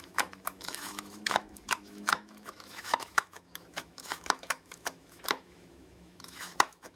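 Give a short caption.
Thick gold metallic slime being kneaded, squeezed and stretched by hand, making irregular sticky clicks and pops.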